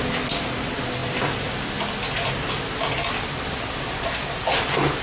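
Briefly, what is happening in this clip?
Small clicks and taps of hands and a small tool working the plastic and metal parts at a Xiaomi M365 electric scooter's handlebar and dashboard.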